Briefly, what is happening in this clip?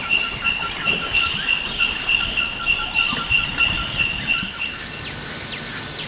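Tropical forest ambience. A dense insect chorus trills in rapid, even pulses.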